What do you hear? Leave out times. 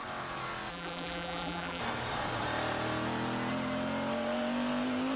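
Superlite Eagle Coupe race car engine heard from on board at full throttle.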